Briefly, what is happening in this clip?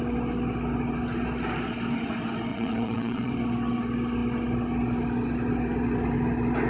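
Electric-motor-driven hammer-mill feed grinder running steadily while it crushes hand-fed dry straw and corn stalks: a loud, even hum with a strong low tone under a dense grinding noise.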